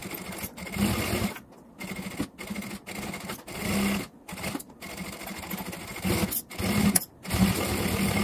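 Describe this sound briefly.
JACK industrial straight-stitch sewing machine stitching down bias binding along a curved edge. It runs in short stretches, stopping and starting many times.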